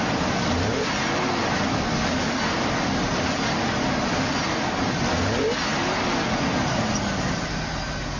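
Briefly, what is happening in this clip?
Jeep Cherokee XJ 4.0 litre inline-six, with freshly fitted four-hole fuel injectors, revved by hand in repeated quick throttle blips.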